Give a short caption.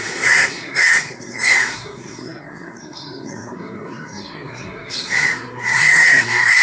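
House crows cawing.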